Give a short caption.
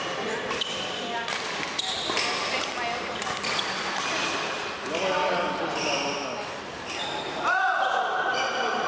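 Badminton doubles rally: repeated sharp racket strikes on the shuttlecock and squeaks of shoes on the hall floor, with a background of voices in a large sports hall.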